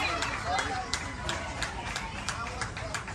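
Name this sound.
clapping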